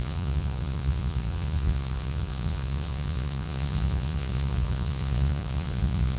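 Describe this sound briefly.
Car cabin noise while driving in heavy rain: a steady low rumble of tyres on the wet road, with rain hissing on the roof and windshield.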